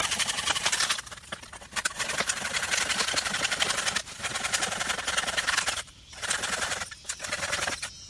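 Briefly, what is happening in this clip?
Folding hand saw cutting through a thin fallen log in runs of back-and-forth strokes with short pauses between them. A quick series of sharp clicks comes just before the sawing starts.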